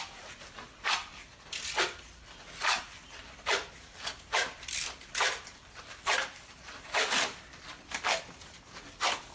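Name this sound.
tape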